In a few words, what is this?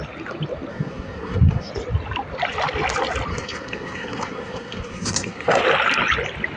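wading water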